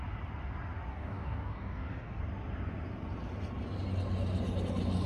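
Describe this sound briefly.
Steady low rumble of distant road traffic, with a few faint bird chirps.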